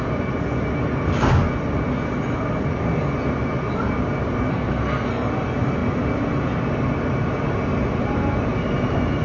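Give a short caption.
R160B subway train running steadily at speed through the tunnel between stations.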